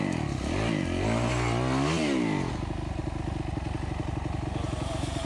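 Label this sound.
motorcycle engine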